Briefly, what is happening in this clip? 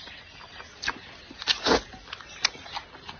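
Noodles being slurped from a bowl of soup: several short slurps.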